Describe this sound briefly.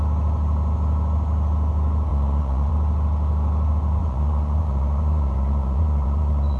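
Piper Dakota's Lycoming O-540 six-cylinder engine and propeller droning steadily, heard inside the cabin on final approach.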